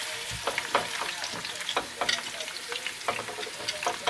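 Pork ribs (tracchie) and sausages sizzling in hot olive oil in a metal pan as they are turned to brown, with frequent crackling pops. A heavier thump near the end.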